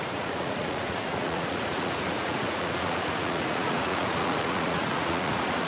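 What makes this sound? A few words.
water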